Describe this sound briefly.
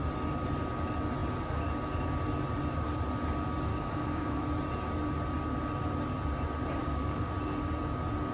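KONE 3000 MonoSpace machine-room-less lift car travelling down at full speed, heard from inside the car: a steady ride rumble with a constant high whine running through it.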